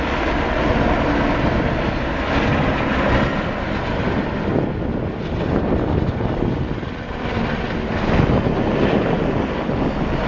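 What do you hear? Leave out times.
A group of helicopters flying past together, their rotors and engines making a steady, continuous drone.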